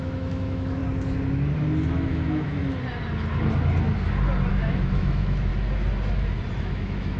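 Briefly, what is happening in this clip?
Dennis E40D double-decker bus's diesel engine and drivetrain heard from the upper deck while driving.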